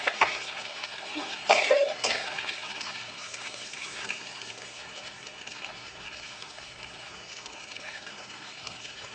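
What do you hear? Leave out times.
Water trickling steadily from a garden hose into a pond.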